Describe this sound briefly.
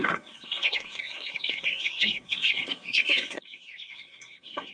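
A flock of Cornish cross broiler chickens clucking.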